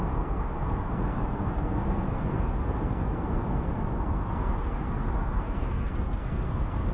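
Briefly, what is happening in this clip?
Car driving at speed: loud, steady road, wind and engine noise.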